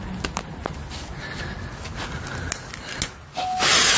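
A few faint clicks, then near the end a firecracker's fuse catches and starts fizzing loudly.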